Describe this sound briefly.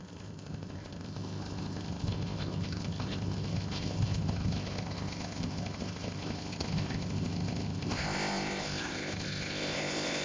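Fire pump engine idling.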